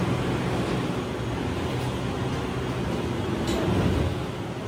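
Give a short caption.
Steady hum of running workshop machinery.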